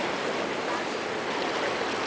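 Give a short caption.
Steady rushing and splashing of water moving past a boat.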